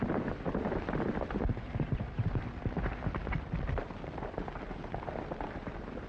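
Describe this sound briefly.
Hooves of several galloping horses pounding on dirt in a dense, uneven patter.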